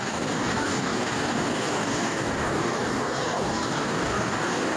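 A river in flood, its water rushing steadily.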